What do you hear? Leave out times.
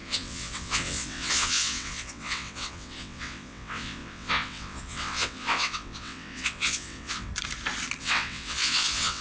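Origami paper rustling and crinkling as it is folded and creased by hand, in short, irregular crisp bursts.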